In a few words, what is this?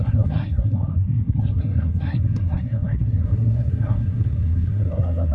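UTV engine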